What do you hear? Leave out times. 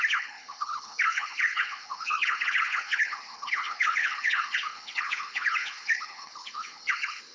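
Chowchillas (Spalding's logrunners) singing: short phrases of rapid notes, repeated one after another almost without a break.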